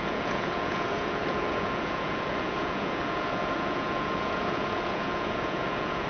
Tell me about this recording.
At track 9 again... the lockdown stopped four days ago... I hope it is audible that there are much more people and more also coming closer to the microphone. The station is more busy again. A beggar is asking what I am measuring.